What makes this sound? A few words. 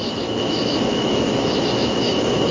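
cricket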